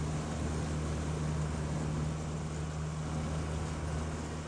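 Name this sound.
boat engine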